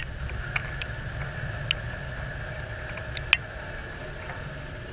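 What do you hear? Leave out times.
Five sharp, irregularly spaced ticks very close to the microphone, over a steady low rumble.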